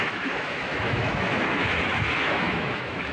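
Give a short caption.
Sea water sloshing and lapping against the side of a small fishing boat, with wind on the microphone.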